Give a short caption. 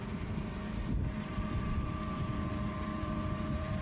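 Grimme Varitron 220 self-propelled potato harvester running while it harvests.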